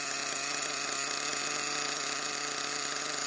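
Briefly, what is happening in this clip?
Nitro RC truck engine running steadily at idle, a small high-revving motor whose pitch wavers a little now and then. The owner says it keeps flooding itself out.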